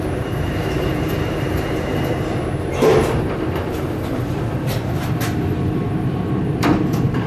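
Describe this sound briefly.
1975 KONE inclined traction elevator cab running along its incline: a steady rumble with many clicks and rattles.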